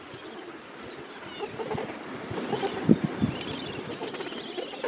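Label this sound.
penguin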